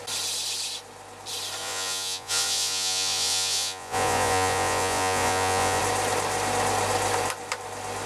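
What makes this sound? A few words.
power tool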